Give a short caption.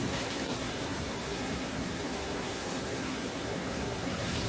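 Char kway teow, flat rice noodles, sizzling in a wok over the steady low rumble of a restaurant wok burner, with the ladle clinking and scraping against the wok as the noodles are tossed.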